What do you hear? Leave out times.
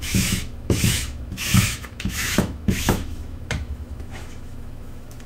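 Gloved hands handling a stack of sleeved trading cards on a table mat.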